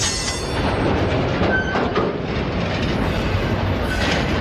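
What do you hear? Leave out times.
Autorack freight cars rolling past on the track.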